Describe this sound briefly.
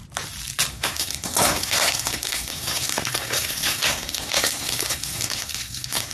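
Plastic bubble wrap crinkling in dense, irregular crackles as it is unwrapped by hand.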